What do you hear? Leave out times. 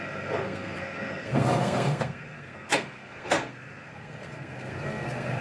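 Borewell drilling rig's motor running steadily, with metal clanks from the drill pipe being worked at the rig's clamp.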